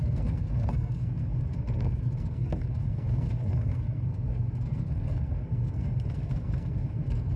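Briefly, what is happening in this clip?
Steady low rumble of a road vehicle in motion, heard from inside: engine and tyre noise at a constant speed.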